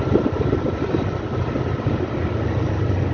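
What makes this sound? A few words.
motorcycle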